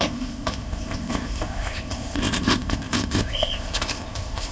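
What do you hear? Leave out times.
Light irregular clicks and ticks of an M8 threading die in a 3D-printed die holder being turned by hand to cut a thread on brass rod held in a collet chuck.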